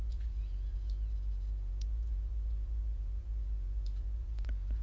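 Steady low electrical hum on the recording, with a handful of faint computer mouse clicks spread through it.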